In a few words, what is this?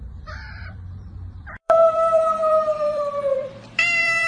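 cat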